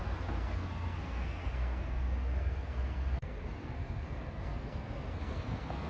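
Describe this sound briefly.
Steady road traffic noise from a busy city street, with a deep low rumble.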